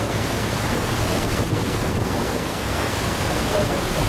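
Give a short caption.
Water rushing in a boat's churning propeller wake and wind buffeting the microphone, over the low steady hum of the boat's engine.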